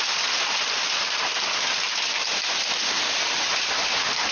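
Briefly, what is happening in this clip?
Heavy rain pouring down in a steady hiss.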